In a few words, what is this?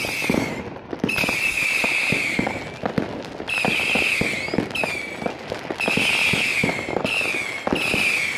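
fireworks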